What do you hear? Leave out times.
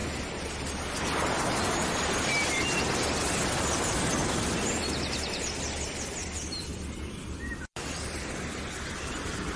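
Outdoor nature ambience.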